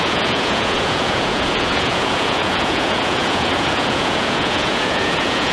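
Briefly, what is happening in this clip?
Steady wash of ocean surf along a beach: an even rushing noise with no separate wave crashes standing out.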